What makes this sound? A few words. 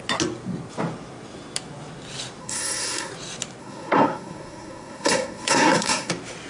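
airsoft gun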